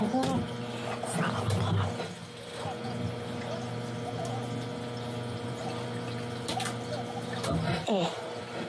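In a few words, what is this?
handling noise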